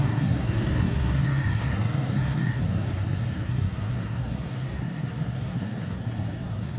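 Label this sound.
engine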